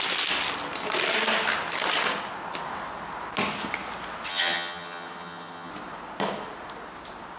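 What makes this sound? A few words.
cordless drill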